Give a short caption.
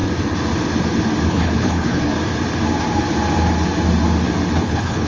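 Dual-shaft shredder running steadily, its electric motors and gearbox humming as the twin shafts shred thick paper tubes fed into the hopper. The noise is loud and even, with a steady low hum that swells slightly now and then.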